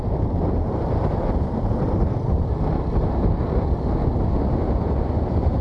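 Wind rushing over the microphone of a motorcycle-mounted action camera at riding speed, a steady low rumble with the motorcycle's engine and tyre noise underneath.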